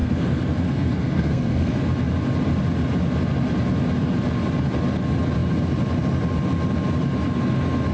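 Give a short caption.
Steady, loud cabin roar of an Embraer ERJ-135 regional jet in flight: turbofan engine noise and airflow heard from inside the cabin.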